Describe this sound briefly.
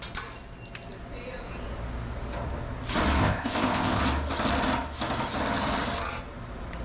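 Milwaukee Fuel cordless driver spinning the screws of a breaker panel's cover.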